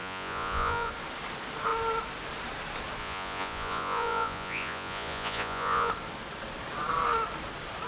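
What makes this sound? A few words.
goose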